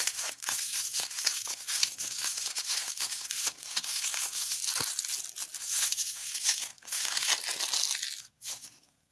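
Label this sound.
candy wrapper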